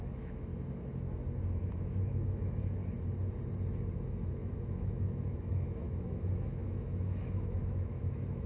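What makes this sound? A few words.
machinery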